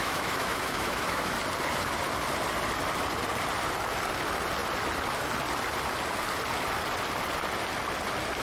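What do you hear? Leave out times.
Fountain jets splashing into a water basin.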